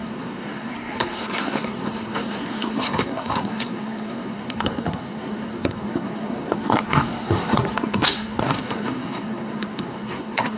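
Handling noise of a camera being moved about and set back on its tripod: scattered light clicks and knocks, bunched a little past the middle, over a steady low hum.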